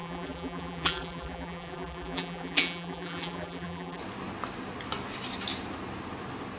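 A plastic mug set down on a table with a dull thud, then a metal spoon clinking and scraping against a stainless steel bowl of rice, with two sharp ringing clinks and several lighter taps.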